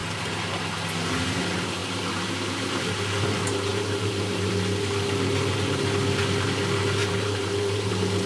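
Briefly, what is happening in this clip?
Vintage Philips SL 202 front-loading washing machine turning its drum of wet laundry during rinsing: a steady motor hum with water and tumbling noise.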